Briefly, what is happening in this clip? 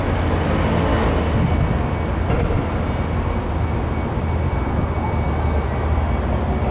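Long-reach demolition excavator's diesel engine running steadily, with occasional sharp cracks and knocks as its crushing attachment breaks into the roof and masonry of an old house.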